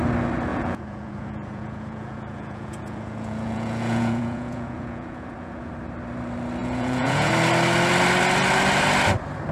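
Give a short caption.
Audi RS Q8 Performance's 4.0-litre twin-turbo V8 revving and accelerating.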